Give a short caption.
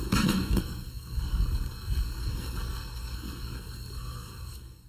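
Scuffling of two grapplers in cotton gis on a training mat during a kneeling aikido throw.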